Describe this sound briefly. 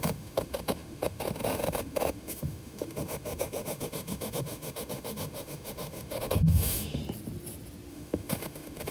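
Pencil scratching on paper in many short, faint strokes as a drawing is sketched.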